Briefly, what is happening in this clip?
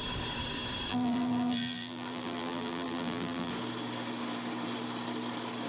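Electric corn grinder running steadily while cracking whole kernel corn, a constant motor hum with grinding noise.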